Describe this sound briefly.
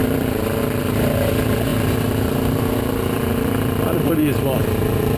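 Motorcycle engine heard from a camera mounted on the bike.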